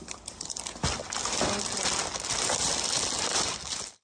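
Plastic takeout bag rustling and crinkling as it is handled close to the phone, with irregular clicks and a sharp knock about a second in.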